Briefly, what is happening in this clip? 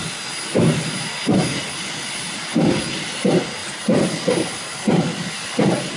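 Santa Fe 3751, a 4-8-4 steam locomotive, hissing steadily.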